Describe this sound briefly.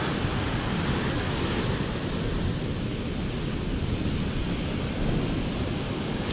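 Ocean surf washing up the beach: a steady rush of breaking waves and foam at the water's edge.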